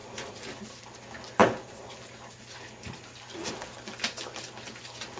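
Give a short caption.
English Bulldog puppies, five weeks old, scrabbling and crawling over newspaper, with crackling rustles and small puppy grunts and whimpers.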